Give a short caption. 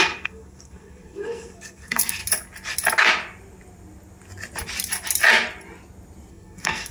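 Kitchen knife slicing squid tubes into rings on a plastic cutting board.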